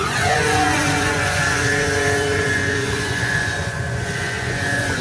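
Multiplex FunCub RC plane's brushless electric motor and propeller whining at high throttle. The pitch rises about half a second in as it climbs, holds steady, then drops near the end as the throttle comes back.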